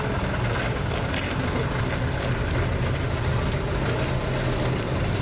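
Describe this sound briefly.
Engine of a period military truck running steadily at low revs as the truck drives slowly across cobbles.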